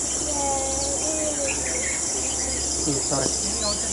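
Steady, high-pitched chorus of insects, with faint distant voices underneath.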